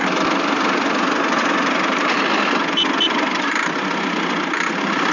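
Steady engine-like running sound as the miniature tractor drives along, with two short sharp clicks about three seconds in.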